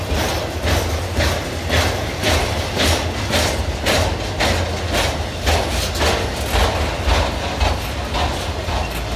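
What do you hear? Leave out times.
Intermodal freight train's cars rolling past: a steady low rumble of steel wheels on rail with rapid rhythmic clickety-clack from the wheels crossing rail joints.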